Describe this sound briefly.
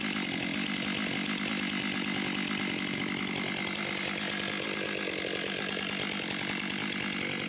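Stihl chainsaw mounted in a chainsaw mill, running steadily at high throttle while ripping lengthwise through a log to take off the top slab. Its pitch dips and recovers a few times under load.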